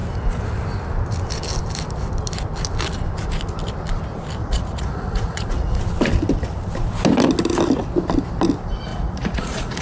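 Fillet knife cutting through a small bait fish: a run of small crunching, scraping clicks, with a louder cluster of strokes about five and a half to seven and a half seconds in, over a steady low rumble.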